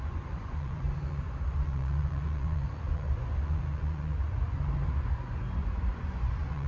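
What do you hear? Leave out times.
Steady low mechanical rumble of body-shop background noise, with a few shifting low hums.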